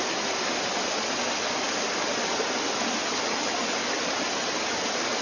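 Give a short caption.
Small cascading waterfall, about 10 to 12 feet high, with thin streams of water splashing steadily down rock ledges into a shallow pool. It makes an even, unbroken rush of falling water, bright and hissy with little low rumble.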